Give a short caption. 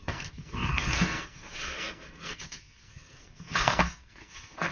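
Cardboard packing inserts and a plastic bag rustling and scraping as they are handled in a shipping box, in irregular bursts.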